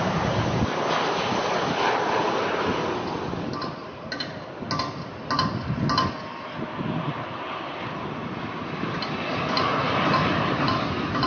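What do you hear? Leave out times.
Boeing 737-800 jet engines on a low landing approach.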